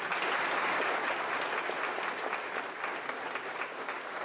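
Audience applauding: many hands clapping, starting all at once and easing off slightly after a few seconds.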